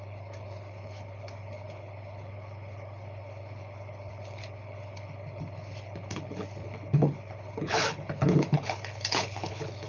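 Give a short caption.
Foil trading-card pack wrapper being torn open and crinkled by hand, with the cards handled inside.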